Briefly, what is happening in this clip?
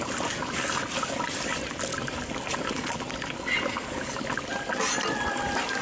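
A ladle stirring chicken gravy in a large aluminium cooking pot: liquid sloshing.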